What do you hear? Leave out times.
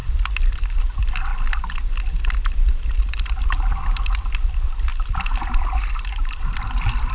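Underwater sound through a GoPro's waterproof housing: a steady, muffled low rumble of water with many sharp scattered clicks and crackles.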